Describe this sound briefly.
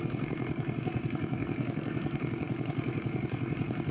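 Small boat engine running steadily at a low, even speed, with a fast regular throb.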